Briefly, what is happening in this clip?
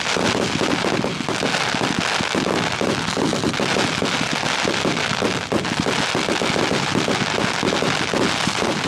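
Fireworks display.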